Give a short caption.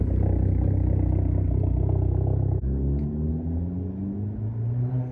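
A car engine running loud and steady at a held speed.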